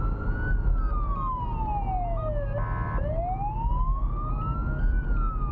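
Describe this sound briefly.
Police car siren heard from inside the patrol car as it drives at speed.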